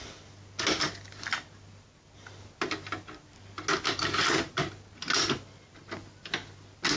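Plastic clicks and clatters of a dual-cassette boombox deck being handled: the cassette door opening and shutting, a cassette pushed into place, and a piano-key transport button pressed. The clicks come in small clusters, the loudest between about three and a half and five seconds in.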